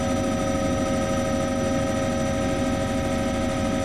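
Helicopter drone, steady and unchanging, with a whine of several steady pitches over a low rumble.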